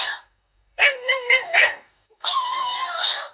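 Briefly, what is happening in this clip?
A Shiba Inu dog vocalizing in a run of about six short bursts of wavering, whiny calls, traded back and forth with a talking plush toy that repeats the sounds back.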